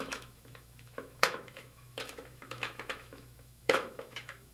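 Hard plastic clicks and knocks as a hard hat's shim and suspension clips are worked out of the slots in the shell, with two sharper snaps about a second and a half and four seconds in.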